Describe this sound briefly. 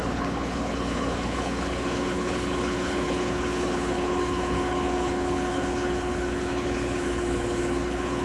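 1999 Bobcat 864 tracked skid steer's diesel engine running steadily under operation.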